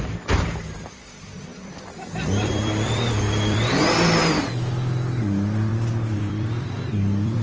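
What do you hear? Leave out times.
Jet boat engine revving up and down as the boat is driven hard, its pitch rising and falling with the throttle.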